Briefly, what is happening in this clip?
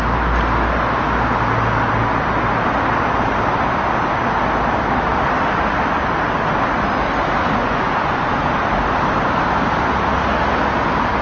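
Steady city traffic noise, an even wash of sound with no single vehicle standing out.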